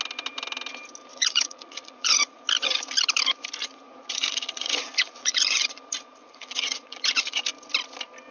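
Irregular clicks, knocks and short scrapes of hand tools and metal parts being handled while a small engine is fitted to a go-kart, over a faint steady high hum.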